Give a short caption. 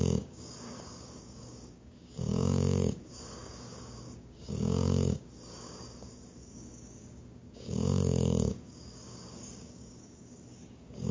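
A large black dog snoring in its sleep.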